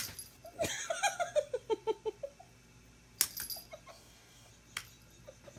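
A person's high-pitched giggle: a quick run of about eight short 'ha' notes falling in pitch, with a sharp click just before it and a few light clicks afterwards.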